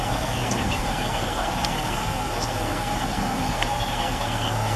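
Small wild birds chirping in short runs of quick notes, one near the start and another about four seconds in, over a steady low hum.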